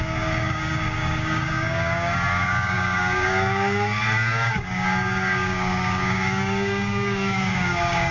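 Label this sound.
motorcycle engine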